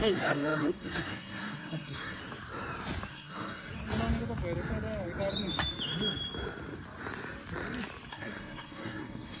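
Insects keep up a steady high-pitched drone, with faint voices of people talking at a distance and a few sharp knocks.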